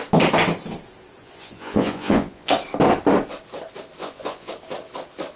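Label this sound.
spoon in bowl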